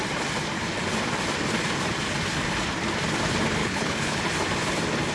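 Steady mechanical running noise of a steam ploughing engine as its cable drum pays out the wire rope around the pulley under the engine.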